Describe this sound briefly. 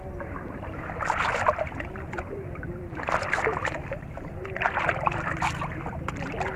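Water splashing and sloshing in irregular bursts as legs wade through shallow river water and a mesh ring-net trap is lifted and dragged, over a faint wavering hum.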